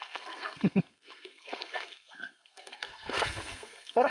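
A hooked Hampala barb thrashing and splashing at the water's surface beside a boat, with the loudest splash about three seconds in.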